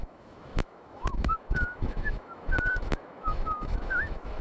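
A few short whistled notes, some sliding in pitch, begin about a second in. Several sharp clicks and low thuds are heard among them.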